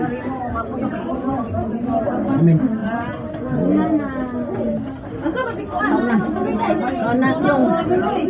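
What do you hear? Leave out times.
Many people talking at once: continuous overlapping chatter of a group of voices, none standing out.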